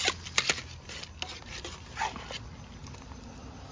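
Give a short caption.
Perforated aluminium strainer ladle knocking and clinking against a steel pot and bowl as boiled beans are scooped out and tipped across.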